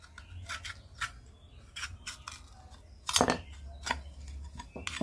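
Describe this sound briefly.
Metal blade prying and scraping an LED bulb's circuit board off its aluminium heat-sink disc: a string of sharp clicks and scrapes.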